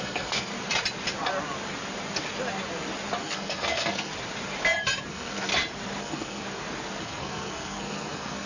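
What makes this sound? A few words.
mine machinery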